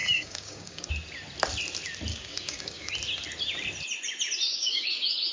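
Cumin seeds crackling and popping in hot coconut oil in a wok. Birds chirp repeatedly in the background, more busily in the second half.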